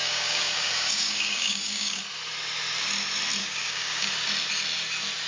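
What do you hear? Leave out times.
Angle grinder running and grinding steel, a steady motor hum under a loud grinding rasp.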